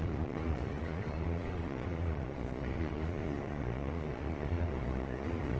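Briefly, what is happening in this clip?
New York City Subway R160B car with Alstom propulsion running at speed through a tunnel: a steady rumble of wheels on rail under a low motor hum.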